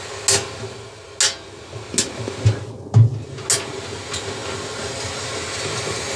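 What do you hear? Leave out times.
Simpson clothes dryer drum turning with a steady rushing hiss and low hum, broken by a few sharp clicks or knocks at irregular intervals. It is an unfamiliar noise the repairer has never heard from one of these dryers and is trying to locate.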